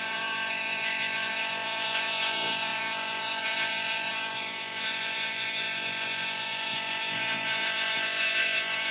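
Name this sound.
beard trimmer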